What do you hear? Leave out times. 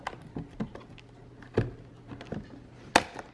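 Fingernails and fingertips tapping and pressing on a cardboard advent calendar box, with irregular sharp clicks and knocks of cardboard as a perforated door is worked open.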